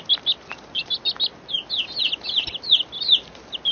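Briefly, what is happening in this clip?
Young chicks peeping.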